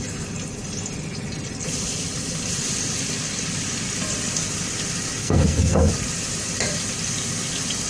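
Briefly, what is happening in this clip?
Olive oil sizzling in a pot on a gas stove.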